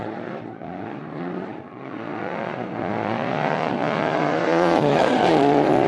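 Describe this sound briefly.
Chevrolet LSX 454 V8 in a drifting BMW M3 E36 revving hard, its pitch climbing and dropping again and again, with tyres squealing and skidding on the asphalt.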